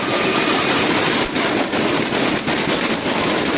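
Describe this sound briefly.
Crowd applauding and cheering: a dense, rapid stream of sharp claps.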